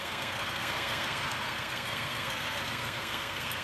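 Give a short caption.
Diesel engine of a semi tractor hauling an oversize load, running steadily with a low hum under a broad hiss.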